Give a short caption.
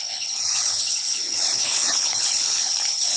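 A steady high-pitched chorus of crickets, with scattered soft knocks and rustles from a young elephant tossing a plastic water pipe about in dry grass.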